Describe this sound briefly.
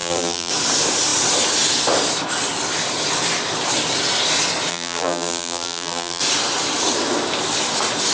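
Water spraying steadily from a bathing hose sprayer onto a dog's wet coat, with a few brief knocks.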